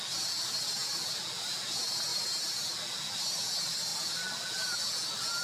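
Steady high-pitched drone of forest insects, swelling and easing every second or so, with two faint short high squeaks about four and a half and five and a half seconds in.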